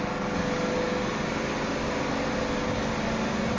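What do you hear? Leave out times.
Heavy machinery engine running.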